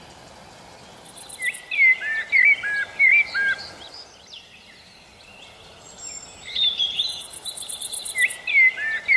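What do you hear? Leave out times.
A songbird singing in four bursts of quick, clear whistled notes that step down from high to lower pitch. A faint, high, fast-pulsing buzz comes in between the bursts, over a low steady background noise.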